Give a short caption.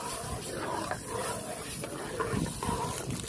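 Food sizzling in hot oil in a cooking pot over a fire, a steady hiss with a few sharp clicks of a utensil against the pot.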